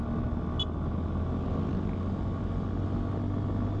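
CFMoto Papio XO-1 minibike's single-cylinder engine running at a steady cruise, with wind noise from riding. A brief high chirp comes about a second in.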